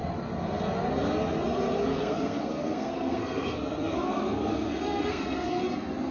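A pack of winged 600cc micro sprint cars accelerating together: many high-revving motorcycle-type engines climbing in pitch at once, growing louder about half a second in.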